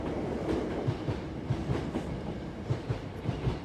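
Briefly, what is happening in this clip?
Hankyu 6300-series Kyo-train pulling out and gathering speed: the motor whine rises in pitch as the cars roll past, and the wheels clack over rail joints faster and faster. The sound grows louder and drops away as the last car clears.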